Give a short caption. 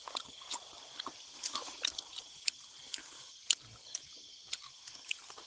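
Chewing and crunching on grilled skewered fish: irregular sharp crunches and clicks, over a steady high-pitched chorus of night insects.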